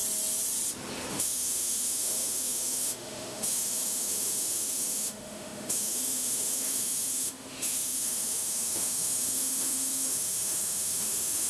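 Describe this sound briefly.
Machinery of a robot-tended CNC milling cell.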